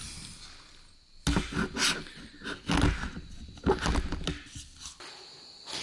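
About five sharp knocks and thumps, irregularly spaced over about three seconds, the loudest about two and a half seconds in.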